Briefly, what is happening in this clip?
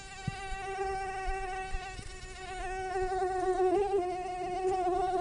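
Mosquito wing whine.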